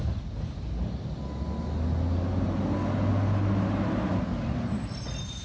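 CNG garbage truck (2009 Autocar ACX with a Heil Odyssey body) accelerating between stops, its engine drone swelling and then easing off. About four and a half seconds in, a high brake squeal and a burst of air hiss come as it pulls up to the next cart.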